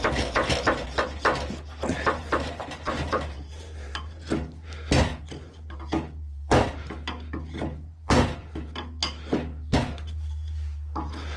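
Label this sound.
wood rasp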